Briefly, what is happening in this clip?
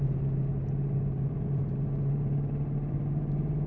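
Car engine and road noise heard from inside the cabin while driving.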